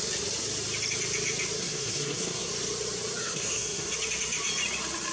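Steady low rumble of distant motor traffic, with two short spells of rapid, high chirping: about a second in and again about four seconds in.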